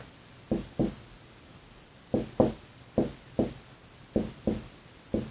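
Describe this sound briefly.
Dry-erase marker writing on a whiteboard: a string of quiet, short taps from the marker tip striking the board, coming in uneven clusters as each symbol is written.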